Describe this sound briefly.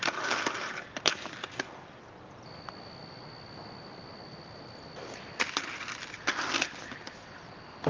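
Inline skate wheels rolling on pavement and wooden decking, with sharp knocks of landings and impacts on wood.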